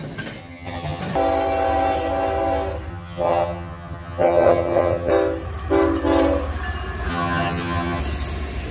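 Freight train rolling past, then a CSX diesel locomotive sounding its multi-note air horn in four blasts, long, short, long, short, as it approaches a grade crossing, the usual crossing warning. A steady low engine and rail rumble runs under the horn and on after it.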